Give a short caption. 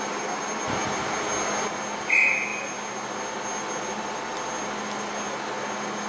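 Class 158 diesel multiple unit standing at the platform with its engines idling, a steady hum with a thin high whine.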